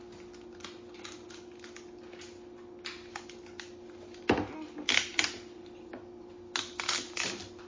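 Plastic projector night light being handled and turned over in the hands: scattered clicks and knocks, with a louder knock about halfway through and a cluster of clicks near the end. A steady low hum runs underneath.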